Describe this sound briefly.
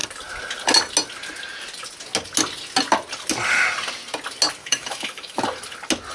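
Socket ratchet with an extension being worked on a line fitting: irregular sharp metallic clicks and clinks, some in quick clusters, with a couple of brief scraping rubs of metal on metal.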